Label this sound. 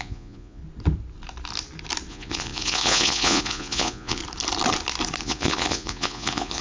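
card pack wrapper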